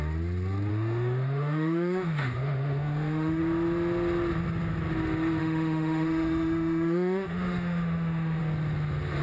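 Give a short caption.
Onboard sound of the #39 race car's engine.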